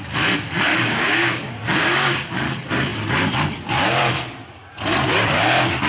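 Mega truck's engine revved hard and let off again and again, its pitch sweeping up and down in quick repeated surges, with a brief lull about four and a half seconds in.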